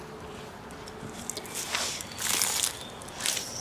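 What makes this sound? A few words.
footsteps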